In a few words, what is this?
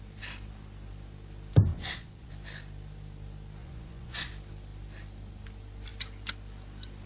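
knocks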